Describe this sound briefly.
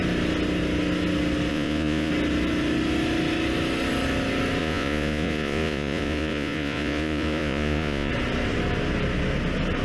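Loud, steady drone of running machinery in a cargo ship's engine room, starting with the accommodation air-conditioning compressor and its motor.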